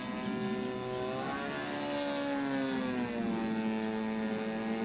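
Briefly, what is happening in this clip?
Model airplane's DLE20 single-cylinder two-stroke gasoline engine and propeller in flight.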